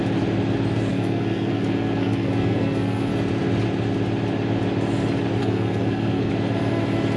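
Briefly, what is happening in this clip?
Caterpillar motor grader's diesel engine running steadily, heard from inside the cab.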